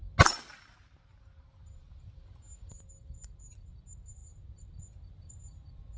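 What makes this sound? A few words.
pistol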